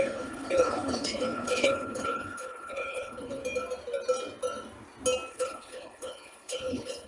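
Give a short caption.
Bells worn by a grazing flock of sheep, clanking and ringing irregularly as the animals move and feed.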